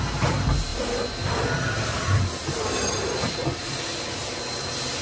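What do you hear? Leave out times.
Steady mechanical hum and hiss of a Matsuura MAM-500HF horizontal machining centre with a faint high whine, broken by a few knocks.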